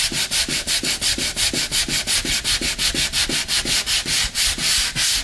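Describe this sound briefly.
Sandpaper on a hand sanding block rubbed over a partly set filler patch on a steel door, in rapid back-and-forth strokes.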